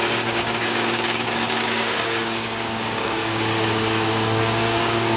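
Belt-driven wood sawdust machine (wood crusher) running on its electric motor, grinding wood into sawdust: a steady hum with a rushing hiss over it.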